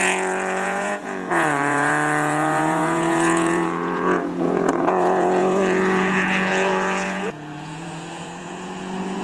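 Renault Clio Sport rally car's engine running hard at high revs; the pitch drops sharply about a second in, then climbs steadily again under acceleration. It is quieter in the last couple of seconds.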